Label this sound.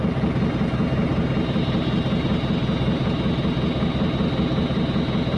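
backhoe engine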